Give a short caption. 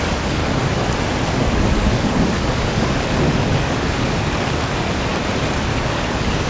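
Steady heavy rain falling.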